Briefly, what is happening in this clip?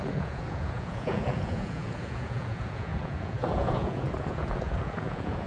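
Wind buffeting the phone's microphone in uneven gusts, over the steady sound of passing street traffic.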